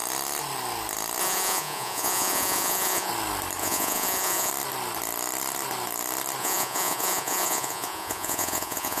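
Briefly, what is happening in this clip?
Miniature four-cylinder Holt H75 model engine running.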